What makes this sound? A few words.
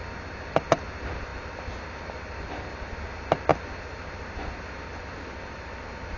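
taps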